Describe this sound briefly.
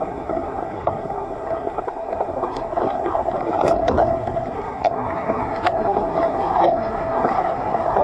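Steady rushing noise with scattered sharp knocks.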